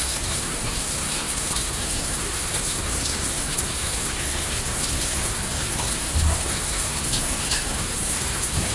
Raining in Ourense (Spain). Recording made at a backyard on christmas eve.
Spain